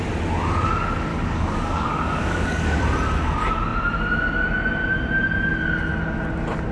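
Police car siren giving three short rising whoops, then a longer wail that climbs slowly and stops near the end, over a low rumble of traffic.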